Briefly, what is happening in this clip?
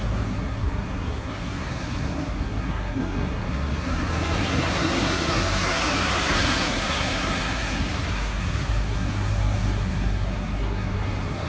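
Road traffic: a steady low engine rumble.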